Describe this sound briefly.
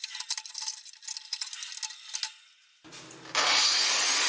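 Clicking, rattling handling noises as a microwave oven is taken apart.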